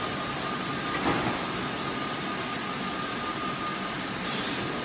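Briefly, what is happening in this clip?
Automatic plastic vacuum forming machine running.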